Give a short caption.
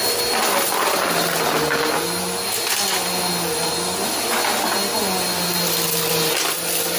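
Upright bagless vacuum cleaner running on carpet.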